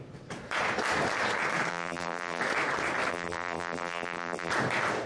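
Audience applauding, starting about half a second in and going on steadily.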